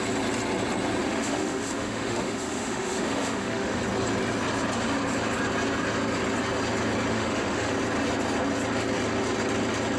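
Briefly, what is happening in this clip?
Bandsaw running, its welded-together recycled blade cutting an aluminium bar.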